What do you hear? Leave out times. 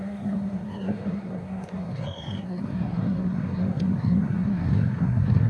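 A steady low motor hum.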